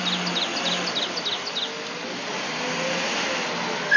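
JCB wheel loader's diesel engine running as it drives with a loaded bucket, a steady low hum. Short high chirps come in the first two seconds, and a louder short high beep sounds near the end.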